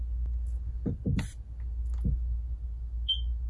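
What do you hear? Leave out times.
Plastic skincare bottle being handled, giving a few scattered small clicks and knocks over a low steady hum.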